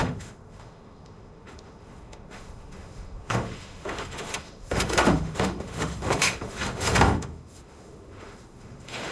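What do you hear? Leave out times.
Fiberglass hood of a VW dune buggy knocking and rattling against the fiberglass body as it is set down and worked into place.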